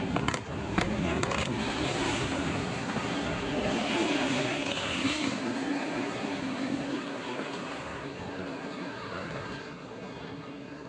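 A field of V8 SuperUtes race utes pulling away from the grid together, a dense mass of V8 engine noise that fades steadily as the pack moves off down the straight.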